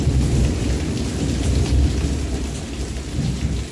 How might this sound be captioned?
Sound effects > Natural elements and explosions
THUN-Samsung Galaxy Smartphone, CU Loud Boom, Rolls, Slight Crash, Heavy Rain Nicholas Judy TDC
A loud thunder boom and rolls with slight crash and heavy rain.